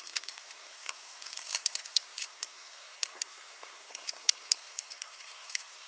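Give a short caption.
Scattered metallic clicks, clinks and scrapes of hand tools and metal parts being handled at a car's rear wheel, irregular and with no steady rhythm.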